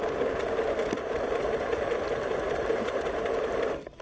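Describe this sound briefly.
Remote-control snow-plough vehicle running, its motor and gears whirring steadily as it pushes a plastic shovel blade through snow.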